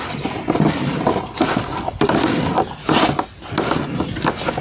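Cow being hand-milked into a steel bucket: jets of milk squirting into the pail in an irregular run of spurts from two milkers' hands.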